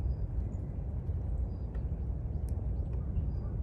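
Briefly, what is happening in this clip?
Outdoor ambience: a steady low rumble.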